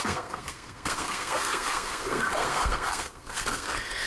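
White foam packing sheets being handled and slid out of a cardboard box: rubbing and rustling of foam, with two soft knocks, one just after the start and one about three seconds in.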